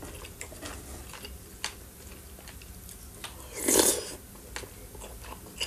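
Close-miked chewing of boiled pelmeni dumplings eaten with a spoon: soft wet mouth clicks and smacks, with one louder burst a little past three and a half seconds in as another spoonful goes into the mouth.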